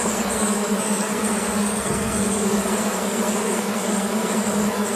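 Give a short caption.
Many honey bees buzzing in a steady, dense hum as they swarm over a feeder.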